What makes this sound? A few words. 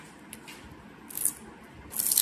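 packing tape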